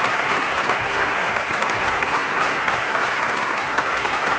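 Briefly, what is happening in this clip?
Audience applauding in a concert hall.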